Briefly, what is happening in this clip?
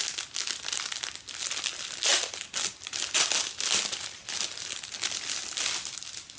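Gift packaging crinkling and rustling as a small wrapped cloth item is unwrapped by hand.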